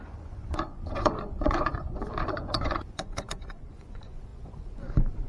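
Clicking and clattering of metal and plastic parts being handled as a parasol vise is tightened around an umbrella pole with clamp knobs and a wing nut, with a louder knock near the end.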